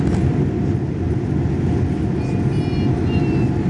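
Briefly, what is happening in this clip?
Cabin noise inside a Boeing 787 Dreamliner on the runway: a steady loud rumble from the engines and the airframe, with a faint steady whine.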